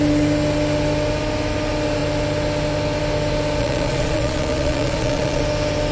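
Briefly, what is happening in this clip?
Crane engine running steadily while it holds a sailboat hull in its slings.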